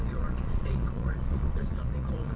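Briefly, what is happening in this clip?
Steady low rumble of road and engine noise inside a moving car on a wet freeway, with a talking voice running underneath it.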